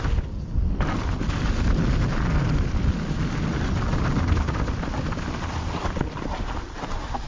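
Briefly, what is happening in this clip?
Mountain bike being ridden fast down a rooty dirt trail. Wind rushes over the microphone with a heavy rumble, over tyre noise and a constant clatter and rattle of the bike over roots and bumps.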